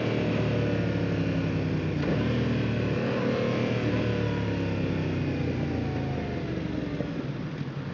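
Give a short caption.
Yamaha MT-07's parallel-twin engine through a full Akrapovič exhaust, riding under power.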